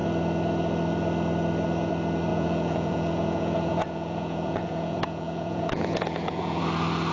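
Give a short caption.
Towing boat's engine running at a steady speed.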